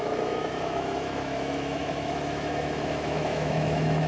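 Cruiser motorcycle engine running steadily while riding along a street, its note growing louder in the last second or so.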